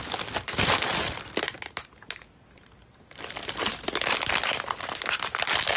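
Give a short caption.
Continuous crinkling and rustling, like plastic or packaging being handled close to the microphone, with many small crackles.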